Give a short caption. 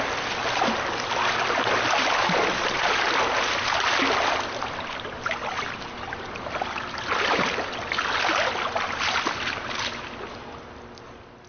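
Shallow water splashing and lapping as a sea otter swims through the shallows and onto the beach, with many small splashes.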